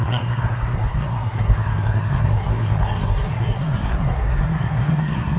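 Small birds giving short, high chirps scattered through, some in quick pairs or threes, over a steady low rumble that is the louder sound.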